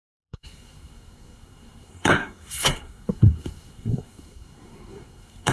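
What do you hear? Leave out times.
A handful of sharp, irregular taps and knocks with a short rustle of paper: a pen tapping on an open notebook on a tabletop while a cat paws at it.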